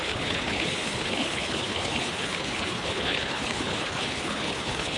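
Lamb cutlets sizzling over a campfire: a steady, faint hiss with a few small crackles.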